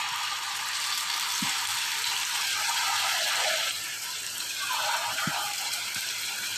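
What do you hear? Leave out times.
Potato bites deep-frying in hot oil in a stainless-steel pan: a steady sizzle as the oil bubbles around the pieces, with a few faint clicks. The oil is hot enough to sizzle hard on contact.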